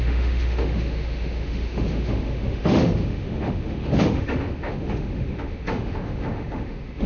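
A heavy tanker truck's engine running low, then loud metallic clanks about two and a half seconds in and again a second later, followed by lighter knocks, as its wheels roll over the steel plates of a ferry loading ramp.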